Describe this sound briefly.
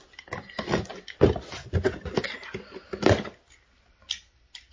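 Cardboard shipping box being cut and pulled open by hand.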